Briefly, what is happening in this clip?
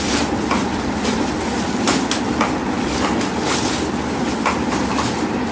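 Scattered clicks and light knocks of plastic parts being handled and fitted together as a plastic baby walker is assembled, with crinkling of plastic packaging.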